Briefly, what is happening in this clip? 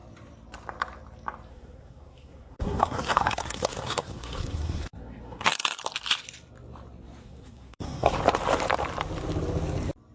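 A car tyre rolling over and crushing crunchy foods such as peanut brittle on asphalt.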